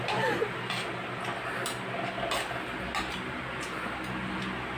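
Metal spoon and fork clinking and scraping against a ceramic plate while eating rice: a few light clinks, roughly one a second.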